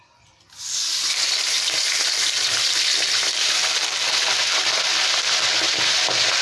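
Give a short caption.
Raw chicken pieces hitting hot mustard oil in a steel kadhai and sizzling loudly.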